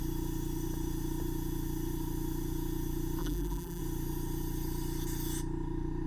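Ear microsuction unit running steadily: a constant motor hum with a high airflow hiss, and the hiss cuts off suddenly about five and a half seconds in.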